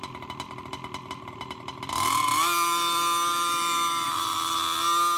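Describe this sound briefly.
Small engine idling with a fast, even ticking.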